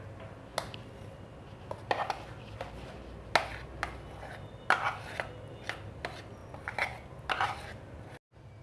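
A metal spoon scraping and clinking against a glass bowl as thick cashew paste is scooped out into a pan: a dozen or so irregular sharp taps and scrapes.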